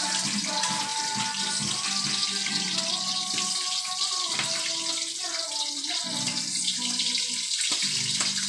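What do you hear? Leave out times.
Hot oil sizzling steadily in a wok over a gas burner.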